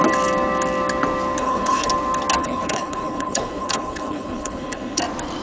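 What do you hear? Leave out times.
Gustav Becker Westminster mantel clock.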